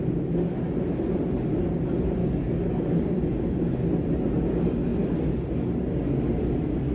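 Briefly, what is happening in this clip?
Sendai Subway Namboku Line train heard from inside the car while running between stations: a steady rumble of wheels on rail with motor hum.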